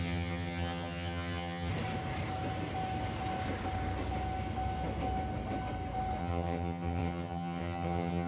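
A passenger train passing at speed over a level crossing: a GE diesel-electric locomotive's engine rumbles at first, then the coaches' wheels rush and clatter over the rails. A steady ringing tone from the crossing's warning signal sounds throughout.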